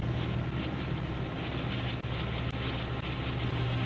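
A steady low hum with a faint hiss behind it, with no distinct events.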